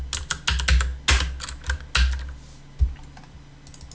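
Computer keyboard typing: a quick run of keystrokes over the first two seconds or so, then one more keystroke about three seconds in.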